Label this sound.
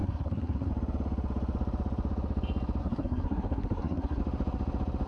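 motorcycle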